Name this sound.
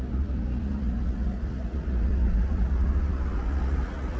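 traffic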